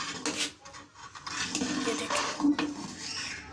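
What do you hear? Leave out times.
A metal spoon clinking and scraping against the inside of a pressure cooker as thick sabudana kheer is stirred, with a few sharp knocks of spoon on metal.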